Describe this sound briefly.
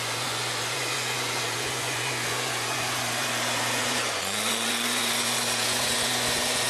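STIHL SR 5600 backpack mist blower's two-stroke engine running steadily at high speed, blowing fog out through the fogger nozzle.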